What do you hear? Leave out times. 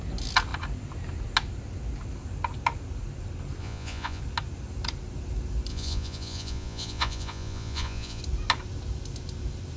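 Ratchet and socket clicking in short, irregular runs, with light metal clinks, as a stubborn spark plug on the back bank of the V6 is slowly worked loose.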